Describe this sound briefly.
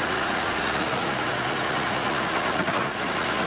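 Al-Jon Model 400 logger/baler running steadily as its hydraulic cylinder pushes the ram across the baling chamber, with scattered metallic clicks and knocks.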